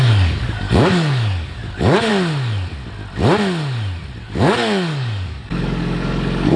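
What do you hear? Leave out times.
Kawasaki ZX-14R inline-four engine of a Campagna T-Rex 14R, fitted with a Muzzy M10 full exhaust system, being revved in short throttle blips that are kept to moderate revs.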